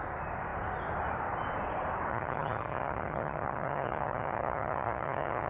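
Steady outdoor background noise, an even rushing hiss, with a few faint bird chirps.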